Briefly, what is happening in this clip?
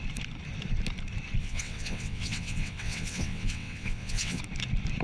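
Mountain bike rolling fast over a dirt forest trail: a steady low rumble of tyres and air, with frequent sharp clicks and rattles from the bike jolting over bumps.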